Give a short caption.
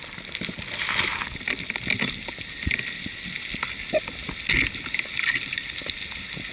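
Underwater sound picked up through a camera housing: a muffled water hiss broken by irregular knocks and clunks as the speared fish and spear line are handled.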